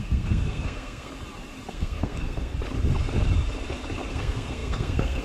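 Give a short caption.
Mountain bike rolling fast over a rocky trail: tyre rumble and gusts of wind buffeting the action camera's microphone, with the bike rattling over bumps.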